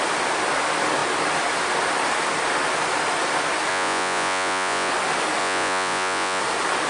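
Steady, even hiss of background noise with nothing else happening: the recording's room tone and microphone noise.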